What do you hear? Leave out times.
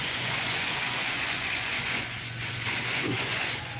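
Paper egg-carton trays and dry leaves rustling and crackling as they are pulled out of a cricket rearing box by hand.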